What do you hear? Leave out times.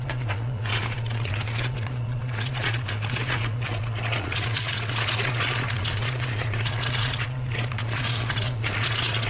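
Semi-sweet chocolate chips poured into a ceramic bowl.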